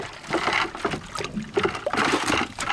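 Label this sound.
water splash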